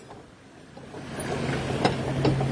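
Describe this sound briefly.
Ratchet wrench clicking in quick, evenly spaced strokes while loosening the large mechanism nut at the centre of a top-load washing machine's tub.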